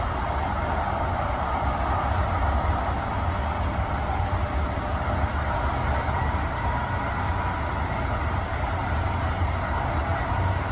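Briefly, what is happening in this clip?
Siemens SD660 light rail car heard from inside the passenger cabin while running: a steady low rumble with a thin, steady high whine over it.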